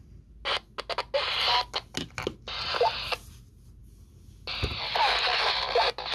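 Midland SpeakEasy F-20 FRS walkie-talkie's speaker receiving: bursts of static with garbled voice fragments, each cutting in and out abruptly as the receiver's squelch opens and closes. Four bursts, the last and longest ending about six seconds in.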